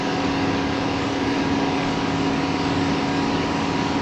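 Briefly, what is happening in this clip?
An old truck's diesel engine pulling steadily in a low gear up a hill, heard from inside the cab.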